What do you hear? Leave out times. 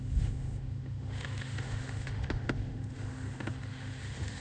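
A boat motor running with a steady low hum, with a few light clicks from a baitcasting reel being handled, cast and reeled.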